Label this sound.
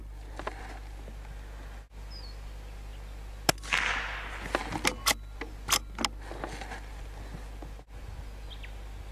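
rifle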